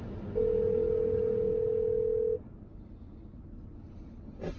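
Telephone ringback tone: one steady ring about two seconds long while an outgoing call waits to be answered.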